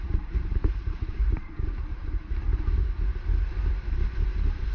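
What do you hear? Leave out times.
Steady wind rush and road noise of a car driving along, picked up by a camera mounted on its hood, with a heavy low rumble throughout.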